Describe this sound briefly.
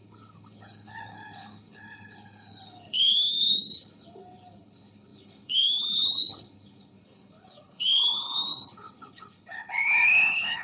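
Oriental magpie-robin calling.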